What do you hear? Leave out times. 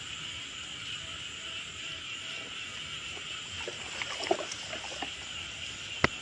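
Swishing and rustling of a bamboo electrofishing pole being pushed through wet leaves and grass.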